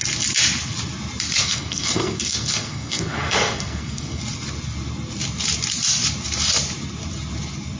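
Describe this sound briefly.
Dry, papery garlic skins crackling and tearing as cloves are peeled with a small knife.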